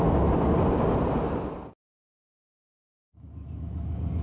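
Tohoku Shinkansen running noise heard inside the carriage, a steady low rumble. It fades out to silence about two seconds in and fades back in a second and a half later.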